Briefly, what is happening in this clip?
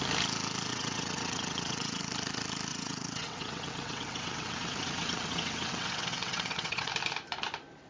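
Open scroll compressor with its shell cut off, running with its loose top scroll held down by hand so that it compresses.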